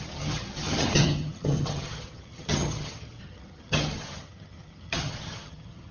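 Short scraping and sliding sounds of floor tiles and their cardboard boxes being handled on a bare concrete floor: about six separate strokes, roughly a second apart, the loudest at the very start.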